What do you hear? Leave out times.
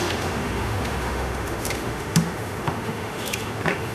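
Fingers squishing and mixing rice with curry on a steel plate, with chewing and scattered short clicks.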